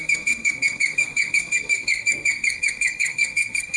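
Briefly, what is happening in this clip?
Guinea pig chirping.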